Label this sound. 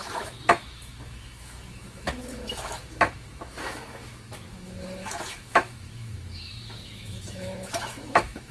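martial arts movements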